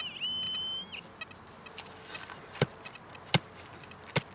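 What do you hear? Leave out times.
Digging in dry, stony field soil with a hand digging tool.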